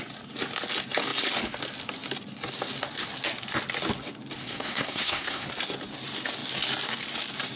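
Plastic postal mailer crinkling and tearing as it is slit open with a folding knife and pulled apart by hand: an irregular run of rustling bursts, the loudest about a second in.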